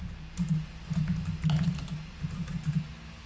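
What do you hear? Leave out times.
Typing on a computer keyboard: a run of soft, irregular key clicks.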